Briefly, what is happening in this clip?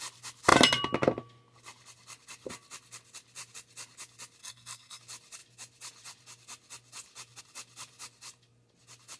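A carrot being grated by hand on a metal grater.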